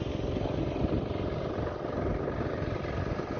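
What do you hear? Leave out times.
An engine running with a steady low hum that slowly fades.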